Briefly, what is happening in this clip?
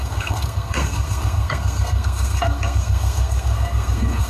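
Steel ladle stirring thickened milk in a stainless steel kadai, knocking and scraping against the pan now and then.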